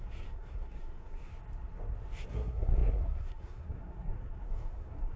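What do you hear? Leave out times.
Car's engine and tyre noise heard inside the cabin while driving a rough, patched road.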